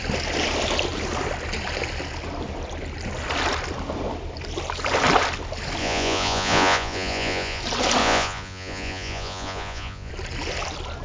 A big industrial boat is passing by on the Seine river, by night. We don't see anything but we ear it.
Muids, France, 20 September 2016, ~21:00